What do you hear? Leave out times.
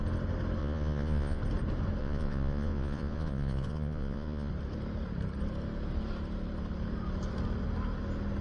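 Motorcycle engine running steadily while riding along, its pitch holding nearly level, under a continuous rushing noise.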